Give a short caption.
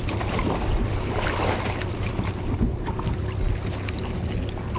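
Small outrigger fishing boat at sea: water washing against the hull and wind on the microphone over a steady low rumble.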